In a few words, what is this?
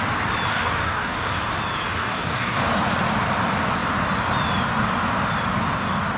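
insects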